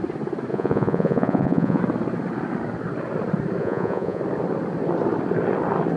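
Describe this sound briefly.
Firefighting helicopter flying over a forest fire.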